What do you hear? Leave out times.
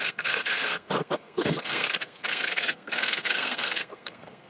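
Intel i7-3770 CPU's metal heat spreader being lapped by hand on sandpaper over a glass plate.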